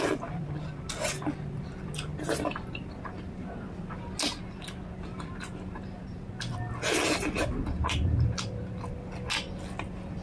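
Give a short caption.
Close-miked eating sounds: a person chewing with scattered short lip smacks and mouth clicks while eating rice and chicken gravy by hand.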